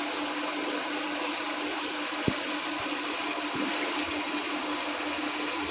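Steady background hiss with a faint hum, and a few light clicks of a metal spoon against the bowl as raw eggs and spices are stirred, about midway.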